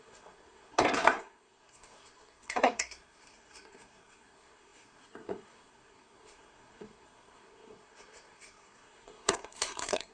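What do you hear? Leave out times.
Small metal hand tools and wire being handled on a workbench: a few sharp clinks and clatters.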